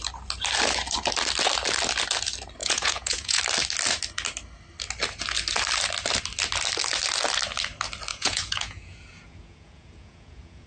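Foil wrapper of a Pop Mart blind-box figure crinkling and tearing as it is opened by hand, in two bouts of dense crackling about four seconds each with a short break between.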